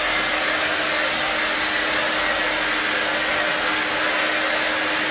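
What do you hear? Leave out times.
Hair dryer blowing steadily to dry wet watercolour paint, a constant rush of air over an even motor hum.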